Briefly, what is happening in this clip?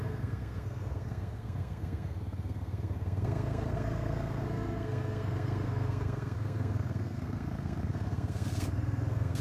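Quad ATV engine running steadily under throttle on a muddy trail.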